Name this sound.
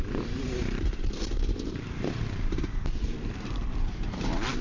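dirt bike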